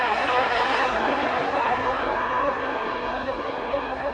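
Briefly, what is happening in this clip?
Four JetsMunt M166 model turbine jet engines of a 1/13-scale radio-controlled Airbus A380 running in flight as it passes overhead.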